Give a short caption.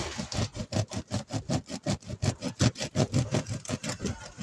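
Serrated bread knife sawing through a crusty, cheese-topped loaf on a wooden cutting board.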